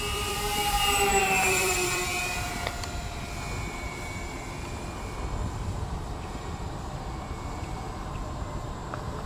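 Twinstar twin-motor electric RC plane flying past: the whine of its motors and propellers is loudest about half a second in, drops in pitch as it passes, then carries on as a fainter drone over low wind rumble on the microphone.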